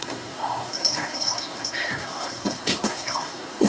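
A kitten thrashing on a carpeted cat tower, its body and paws knocking against the post and platform in a few sharp thumps, the loudest near the end.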